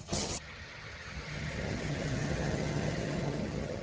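Surf on a shingle beach: after about a second of sharp rustling and knocks, a wave's wash swells and then fades away over about three seconds.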